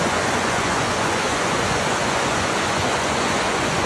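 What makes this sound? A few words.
creek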